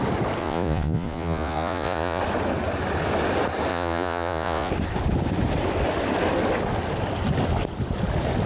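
Wind buffeting the microphone over choppy river water washing against shoreline rocks, with a brief thump about a second in.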